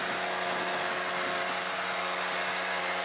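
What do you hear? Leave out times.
Woodland Mills HM122 portable bandsaw mill's gas engine running at full throttle, driving the band blade through a log.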